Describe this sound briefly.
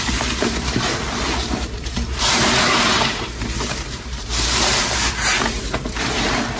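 Soap-loaded sponges squeezed by hand in a bucket of thick dish-soap foam paste.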